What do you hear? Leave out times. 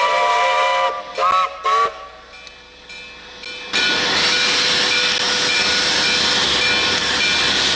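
Alco RS-3 diesel locomotive close by, with a loud steady hissing rush.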